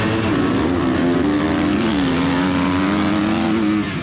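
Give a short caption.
Motocross dirt bike engine under race load, revving hard and falling back over and over as the rider accelerates, shifts and rolls off for corners.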